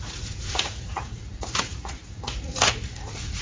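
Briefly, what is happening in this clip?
Bubble-wrap packaging being pulled and peeled off aluminum skid plate panels: faint rustling and crinkling plastic with a few sharper crackles.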